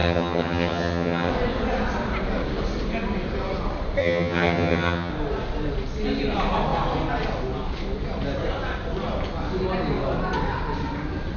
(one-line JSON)
{"title": "新竹客運苗栗總站, Miaoli City - Station hall", "date": "2017-01-18 09:42:00", "description": "Station hall, Many old people", "latitude": "24.57", "longitude": "120.82", "altitude": "59", "timezone": "GMT+1"}